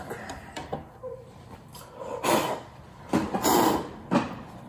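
Three puffs of breath blown across a vinyl record, the middle one longest and loudest, after a few light clicks of handling the record.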